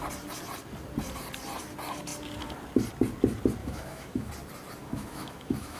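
Dry-erase marker writing on a whiteboard: faint short strokes of the pen tip, with a quick run of them about two and a half to three and a half seconds in and a few more near the end.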